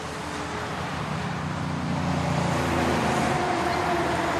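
A steady rushing roar that fades in from silence and builds slowly, with faint humming tones running through it.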